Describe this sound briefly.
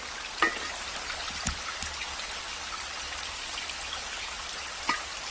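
A small stream running steadily, with a few faint clicks.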